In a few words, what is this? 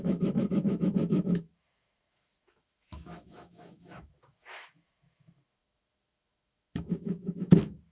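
ink brayer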